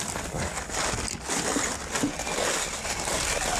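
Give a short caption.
Shimano Twin Power spinning reel being cranked on a fast retrieve.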